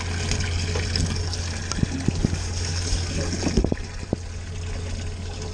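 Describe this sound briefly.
Several knocks and taps as a small fish is handled on a plastic fish-measuring board, over a steady low hum and trickling water.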